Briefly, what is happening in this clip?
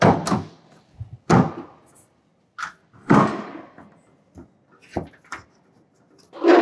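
Clunks and knocks of a flat target board being handled and fitted onto a Delphi CRC150 ADAS calibration rig, about half a dozen separate knocks.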